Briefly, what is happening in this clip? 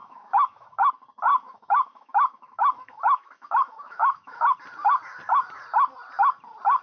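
White-breasted waterhen calling.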